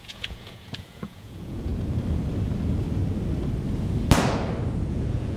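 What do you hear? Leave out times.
Thuds and knocks of a struggle at a door.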